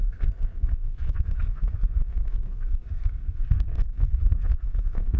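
Downhill mountain bike riding fast over a rocky trail: a continuous rumble with frequent rattles and knocks as the wheels and frame hit rocks and roots.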